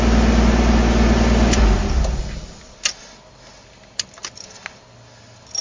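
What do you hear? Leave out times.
Car engine running with a steady low hum that starts suddenly.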